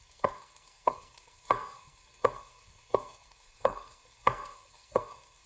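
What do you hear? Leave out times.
Tosa nakiri knife chopping a carrot on a wooden cutting board.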